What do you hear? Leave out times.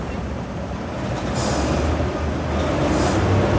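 Toy street sweeper running across a tabletop: its small motor whirring while the plastic wheels and brushes rumble and scrape on the surface, a steady rumble that grows gradually louder.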